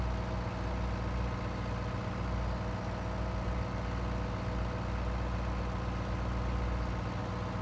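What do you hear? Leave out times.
Marine inline diesel engine running steadily at a constant speed, heard close up in the boat's engine room: an even low drone that holds without change.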